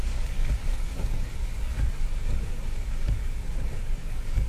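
Heavy rain drumming on a car's roof and windscreen, heard from inside the moving car, over a steady low rumble of the car on the road.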